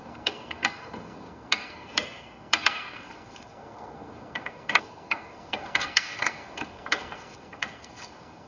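Irregular sharp metallic clicks and clinks of a wrench working a nut on a car's front suspension while the ball-joint nut is tightened.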